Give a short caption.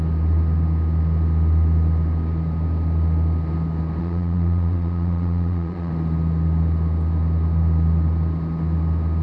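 Cabin drone of a Saab 340 in flight.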